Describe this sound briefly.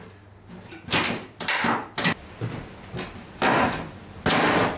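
Tool work on wood and fibreglass in a boat's bilge.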